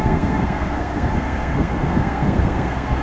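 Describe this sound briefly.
Small single-cylinder motorcycle engine running at road speed under heavy wind buffeting on the microphone.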